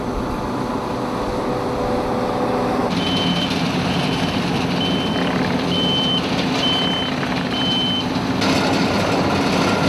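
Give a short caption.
Asphalt paving machinery working: the diesel engines of a paver and a tipper truck run steadily.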